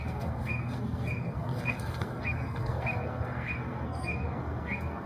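A bird calling one short, high note over and over at an even pace, a little under two a second, over a low steady rumble.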